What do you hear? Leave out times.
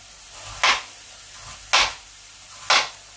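Kitchen knife slicing a potato into thick rounds on a plastic cutting board.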